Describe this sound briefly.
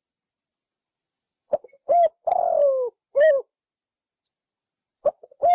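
Spotted dove cooing.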